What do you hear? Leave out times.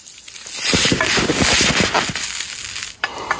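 Wooden spatula knocking and scraping against a metal pot as noodles are scooped out onto a plate: scattered light knocks.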